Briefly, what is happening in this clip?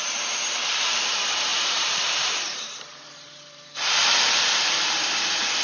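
Chainsaw ripping lengthwise along a log, running at full speed in two long cuts.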